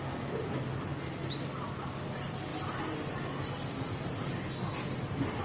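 A small bird chirping: two sharp, quick falling whistles, one at the start and another about a second and a half later, with a few fainter chirps after, over a faint steady outdoor background.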